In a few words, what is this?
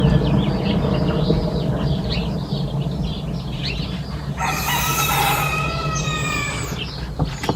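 rooster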